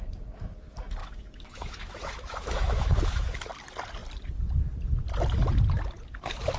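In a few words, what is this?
water splashing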